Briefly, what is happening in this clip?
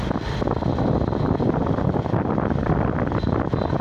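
Wind buffeting the microphone and road noise from a moving vehicle on a road.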